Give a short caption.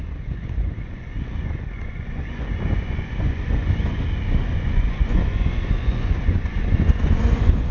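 Triumph Tiger 955i's three-cylinder engine running under way, its pitch rising and falling through the bends, heard from a mirror-mounted camera with heavy wind buffeting on the microphone.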